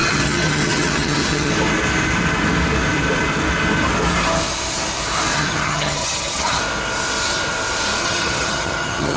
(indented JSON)
{
  "title": "lippstadt, locksmithery/metalworking",
  "description": "recorded june 23rd, 2008.\nproject: \"hasenbrot - a private sound diary\"",
  "latitude": "51.67",
  "longitude": "8.37",
  "altitude": "79",
  "timezone": "GMT+1"
}